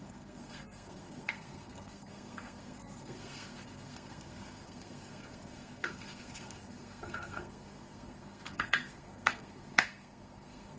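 Metal kitchen utensils clinking and scraping against cookware, with several sharp clinks in the second half, over a low steady sizzle.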